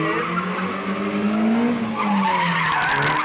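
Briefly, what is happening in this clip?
Mazda MX-5 roadster drifting in tight circles: the engine revs rise and fall while the rear tyres squeal and skid.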